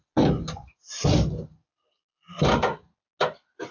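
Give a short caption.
Short knocks and clunks of hands and tools on metal from work under a pickup truck at its fuel tank.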